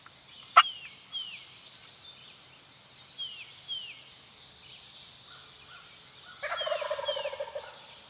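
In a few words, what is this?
turkey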